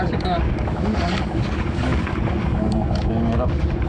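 Steady wind rumbling on the microphone over the sea around a small boat, with short snatches of speech.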